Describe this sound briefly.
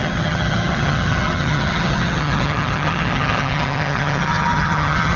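A truck passing on the road.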